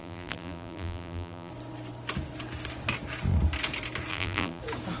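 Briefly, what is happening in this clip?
A rag wiping and knocking against plastic sink drain pipes, with scattered light clicks and a few dull thumps, over a steady low hum.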